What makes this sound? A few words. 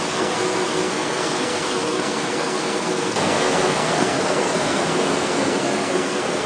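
stream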